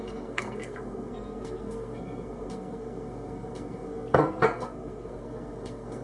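Milk pouring from a glass bottle into a stainless-steel saucepan, stopping about half a second in. Then, about four and a half seconds in, come two sharp clatters of kitchenware close together, the loudest sounds.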